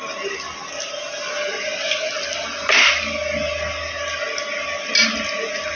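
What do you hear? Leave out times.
Hot oil sizzling and crackling in a wok as cut potato pieces are dropped in by hand.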